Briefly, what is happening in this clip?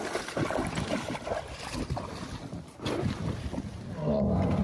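Rustling and scattered light knocks of fishing gear being handled in an inflatable boat, with a wire-mesh basket moved about.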